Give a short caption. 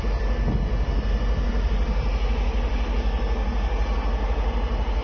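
Strong storm wind buffeting the microphone, a steady dense low rumble with the rush of wind and rough sea over it.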